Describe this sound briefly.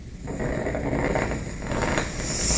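Air blown through the blue water line of a water-cooled TIG torch hose, pushing the coolant water out of it.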